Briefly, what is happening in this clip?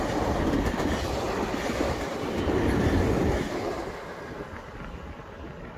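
Steam train heard from inside a carriage: wheels clattering over rail joints with a steady rumble.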